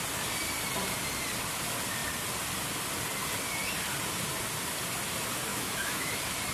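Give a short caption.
Steady, even rushing noise of running water, with faint high chirps now and then.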